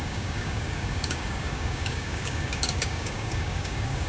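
Crumble concentrate crackling faintly in a hot dab-rig banger: scattered sharp ticks, several close together about three seconds in, over a low steady hum.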